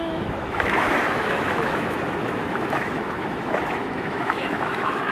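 Shallow sea water rushing and washing over sand around wading feet, a steady rush with small splashes.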